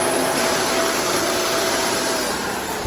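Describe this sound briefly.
Shark Apex upright vacuum running steadily.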